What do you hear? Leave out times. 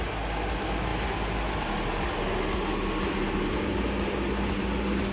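Inline duct exhaust fan running at its full, high speed.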